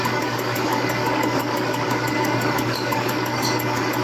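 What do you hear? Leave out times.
Milling machine running under cut, its cutter machining a groove into a metal shaft: a steady, even machine hum.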